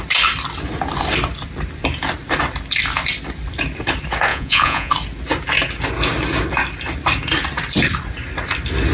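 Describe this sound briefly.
Close-miked chewing and biting of crispy, sauced fried chicken wings: soft, irregular crunches.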